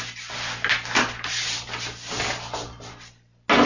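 A large sheet of paper being folded corner to edge by hand, the crease pressed and rubbed flat on a desk: irregular rubbing and rustling with a few sharper crinkles. It cuts off suddenly near the end.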